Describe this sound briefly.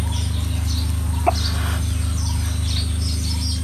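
Broody hen sitting on eggs in a nest box, giving short soft clucks.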